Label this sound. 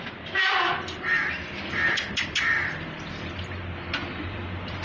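dog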